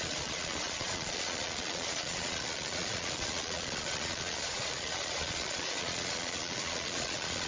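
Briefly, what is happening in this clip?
Waterfall crashing into a shallow rock pool: a steady, loud rushing noise.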